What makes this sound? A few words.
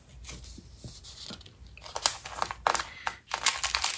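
book pages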